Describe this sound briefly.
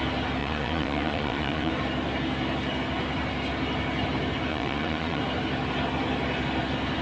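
An engine running steadily with an even drone that does not change in speed.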